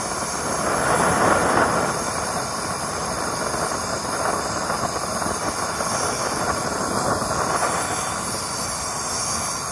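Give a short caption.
Handheld gas torch burning steadily, its flame blowing into a small can-forge.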